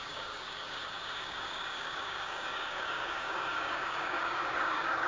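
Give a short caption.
Café coffee machine running: a steady mechanical whirring noise that slowly grows louder.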